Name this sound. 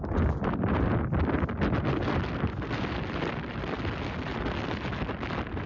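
wind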